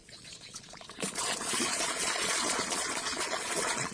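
Water pouring and trickling over a large muddy plastic toy as it is washed, starting about a second in after a few light clicks of handling.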